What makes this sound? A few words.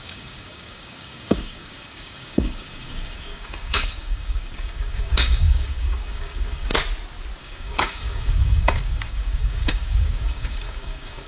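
hoe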